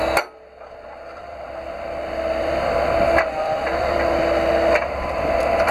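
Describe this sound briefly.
Komatsu PC138 hydraulic excavator running as it works a rotating grapple attachment, turning and opening and closing it. Its hydraulic whine comes and goes over the engine.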